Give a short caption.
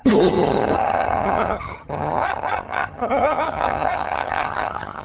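A dog snarling and growling aggressively in short, repeated bursts, squaring off at its own reflection as if at a rival dog.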